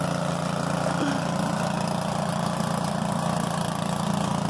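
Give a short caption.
Troy-Bilt two-stage snow blower's small gasoline engine running steadily under load as it throws snow.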